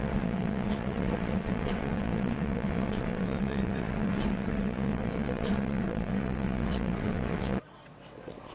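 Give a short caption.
Loud, steady drone of traffic noise heard inside a small car's cabin in a road tunnel.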